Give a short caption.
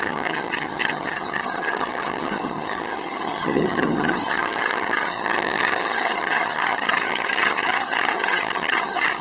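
Northern gannet breeding colony: a constant din of many birds calling over one another with harsh, honking cries from the cliff ledges.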